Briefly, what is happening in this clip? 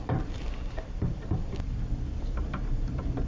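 Light metal clicks and taps as fuses are worked into place with pliers inside the inverter.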